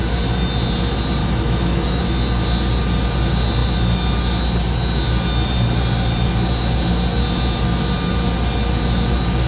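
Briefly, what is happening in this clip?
Spindle of a 2015 Mazak VCN 530C CNC vertical machining center running at about 4,000 RPM: a steady machine whine made of several even tones over a low hum.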